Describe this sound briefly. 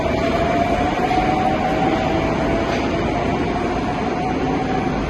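Moscow Metro train pulling out of the platform.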